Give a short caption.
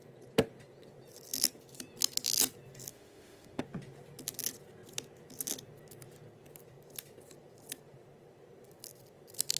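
Velcro hook-and-loop tape ripping apart and gripping as laminated picture cards are peeled off and pressed onto a Velcro strip. Many short rasping rips come at irregular intervals.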